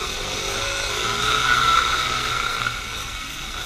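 A motor scooter's small engine passing by, its pitched hum swelling to its loudest about two seconds in and then fading away, over faint street traffic.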